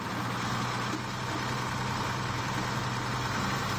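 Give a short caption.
Truck engine running with a steady low drone, heard from inside the cab as the truck rolls slowly along.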